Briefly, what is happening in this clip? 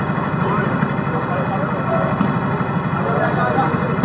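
Volleyball being struck a few times during a rally, heard as short sharp hits over a steady background of spectators' murmuring voices and a low, engine-like hum.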